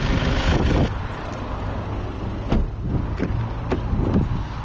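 Volkswagen Golf 8's 2.0 TDI four-cylinder turbodiesel idling steadily, with a few light knocks in the middle.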